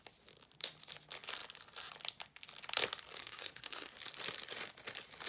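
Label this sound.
plastic bag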